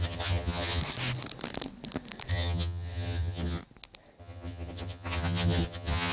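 Rustling, scratching and scattered clicks from the recording phone being handled and carried.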